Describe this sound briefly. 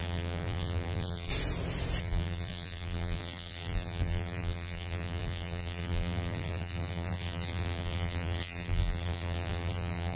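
Irregular rustling of tomato plants and leaves as they are pushed aside and tomatoes are picked, over a steady low hum.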